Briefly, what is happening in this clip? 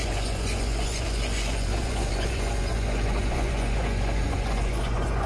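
Diesel engine of heavy construction equipment running steadily under work.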